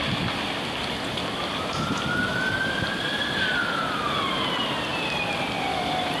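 A siren wailing, slowly rising and falling in pitch over several seconds. At the very start comes a splash as a person falls off a stand-up paddleboard into the water.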